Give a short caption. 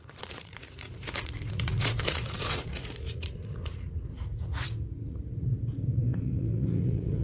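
Clear plastic sleeve crinkling and rustling as plastic binder index sheets are handled and slid out of it.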